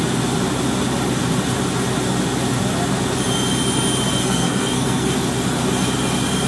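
Truck-mounted crane's engine running steadily. From about halfway through, a thin high squeal is held for about four seconds, then rises sharply and ends in a short click near the end.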